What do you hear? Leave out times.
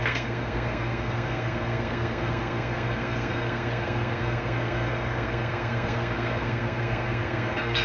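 Busy commercial kitchen.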